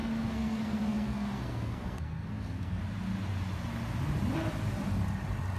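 Supercar engines running as the cars roll past at low speed: first a Lamborghini Huracán's V10, then a Ferrari California's V8, with a short rev rising about four seconds in.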